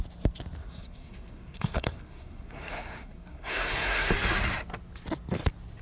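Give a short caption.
Cordless drill boring new holes through a car's front bumper.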